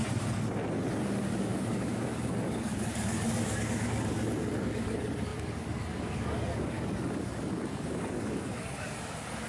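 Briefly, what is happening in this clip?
Cars rolling slowly past one after another, their engines running at low speed.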